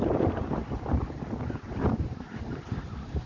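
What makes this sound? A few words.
wind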